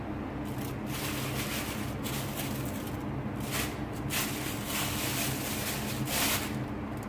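Plastic food-prep gloves rustling and crinkling in short irregular bursts as chicken pieces are pressed and turned in a bowl of flour, over a steady low hum.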